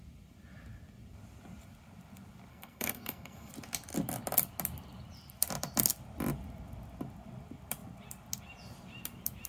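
Clear transfer tape being rubbed down and peeled off a vinyl decal on a car's painted body panel, giving irregular crackles and scratchy clicks from about two and a half seconds in, over a faint low hum.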